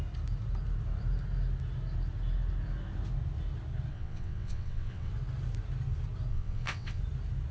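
A steady low rumble of background noise, with a few faint ticks of a screwdriver working the screws on a vacuum cleaner motor's brush holders and one sharp click about seven seconds in.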